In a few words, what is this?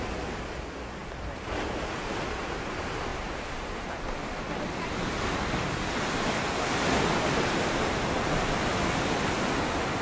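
ocean surf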